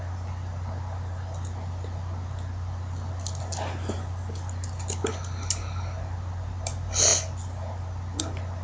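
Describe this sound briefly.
Scattered small plastic clicks and taps from Bakugan toy pieces being handled.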